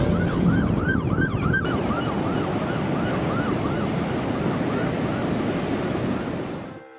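Emergency siren on a beach patrol pickup truck, in a fast yelp of rising-and-falling sweeps about three a second, fading toward the end. Under it is a steady rush of wind and surf.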